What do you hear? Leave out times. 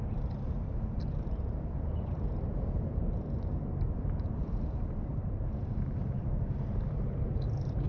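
Cat purring steadily close to the microphone, a continuous low rumble.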